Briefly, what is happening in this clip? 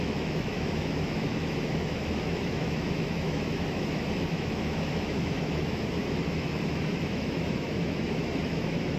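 Steady, loud drone of a boat's engine underway, with a broad rush of wind and water over it.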